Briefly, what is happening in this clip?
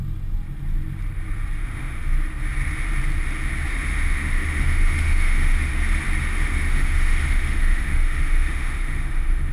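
Volvo 740 GL driving on a snowy road, heard through a camera mounted on the outside of the car: a steady low engine drone mixed with wind and tyre noise.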